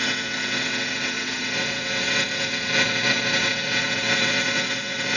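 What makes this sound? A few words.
TIG welding arc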